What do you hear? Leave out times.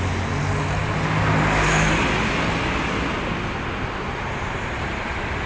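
Road traffic.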